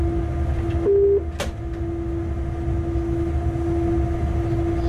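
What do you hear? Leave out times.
Locomotive running light, heard from inside the cab: a steady low rumble with a constant hum.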